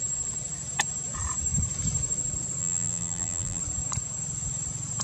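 Steady high-pitched insect drone over a low rumble, with a few faint clicks and a brief faint chirp about one and a half seconds in.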